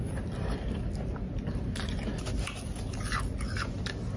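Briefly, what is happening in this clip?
Powdery blender-crushed ice being bitten and chewed close up: a run of irregular crisp crunches.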